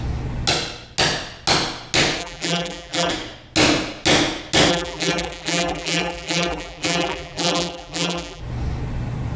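A mallet strikes a bearing-installation jig to drive the top bearing of a Sumitomo Cyclo gearbox onto its shaft, the jig pressing on the bearing's inner race only. Around seventeen evenly spaced blows land at about two a second, each with a brief metallic ring, and stop near the end.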